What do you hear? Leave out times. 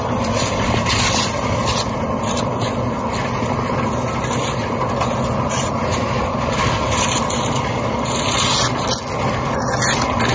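Shovels scraping and chopping through wet concrete mix on bare ground, with many short sharp scrapes and clinks, over the steady hum of an engine.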